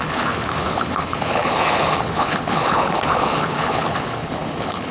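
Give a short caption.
Rustling and crackling of thick pummelo peel being pulled and handled by a rubber-gloved hand.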